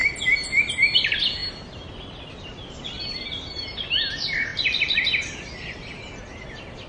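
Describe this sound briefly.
Songbirds singing.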